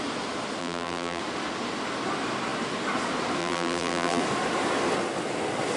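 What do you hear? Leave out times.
Keihan 7200-series electric commuter train running in past the platform: a loud, steady rush of wheels on rail and running gear, with a faint whine on top.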